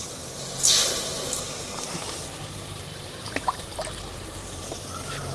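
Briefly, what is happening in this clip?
Water poured from a plastic mug into a hot steel pot of soap bars, splashing and trickling.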